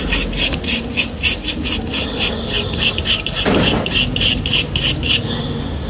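Paintbrush bristles rubbing over cardboard in quick, repeated scratchy strokes, several a second, pausing briefly near the end.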